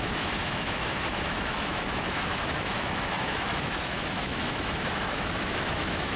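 Steady rushing road and wind noise of a vehicle on the move.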